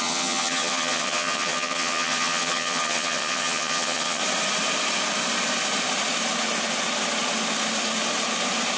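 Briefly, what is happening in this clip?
New Holland 5500 turbo tractor and the straw reaper it drives, both running steadily at work, a dense mechanical drone.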